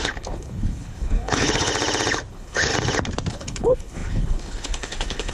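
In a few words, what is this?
gel blaster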